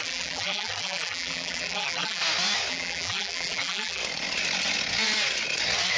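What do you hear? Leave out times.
Two-stroke gas chainsaw with a freshly sharpened chain cutting through a log. The engine revs up and drops back again and again as the throttle is squeezed and released.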